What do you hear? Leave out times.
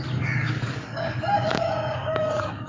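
Crows cawing again and again.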